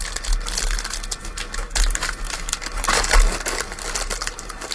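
Foil wrapper of a 2022 Topps Series 1 retail baseball card pack crinkling and tearing as it is ripped open by hand, loudest about three seconds in.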